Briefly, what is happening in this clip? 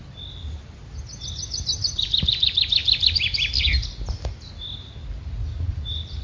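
Songbirds singing.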